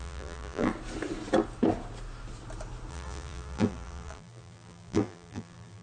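Cardboard Stratego game box being handled and set on a table: several soft knocks and taps, the loudest about two seconds in and about five seconds in, over a faint low hum that stops about four and a half seconds in.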